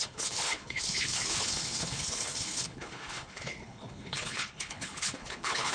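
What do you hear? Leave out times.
Irregular scraping and rubbing on a hard surface.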